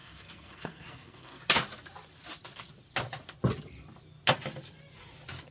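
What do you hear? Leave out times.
Bamboo strips being cut and shaved with a large knife on a wooden plank floor.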